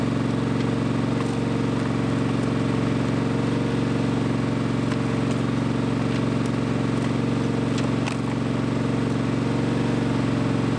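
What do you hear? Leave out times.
Ingersoll 7020L garden tractor's engine running steadily at one constant speed, heard close up from the tractor itself.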